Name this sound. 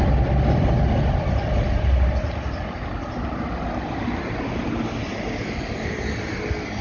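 traffic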